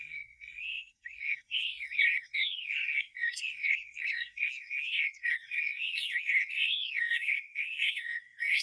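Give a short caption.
Songbirds singing: long runs of quick, warbling chirps.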